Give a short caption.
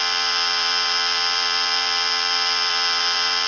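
Electric hair clippers running continuously: a steady, even buzz that does not change.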